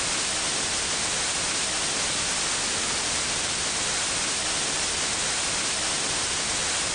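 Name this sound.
static noise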